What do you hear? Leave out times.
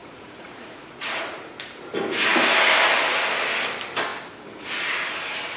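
Plastic spreader scraping thin body filler across bare sheet steel in about four strokes.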